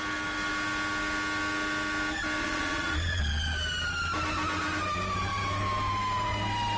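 Fire engine siren sounding at a steady high pitch while an air horn blasts for about three seconds. After the horn stops, the siren's pitch falls slowly and steadily, and a low engine rumble comes in under it.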